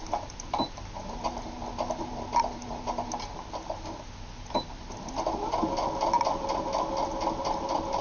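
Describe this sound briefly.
Electric household sewing machine stitching, a rapid needle rhythm over the motor's hum.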